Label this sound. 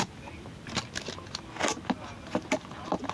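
plastic wrapper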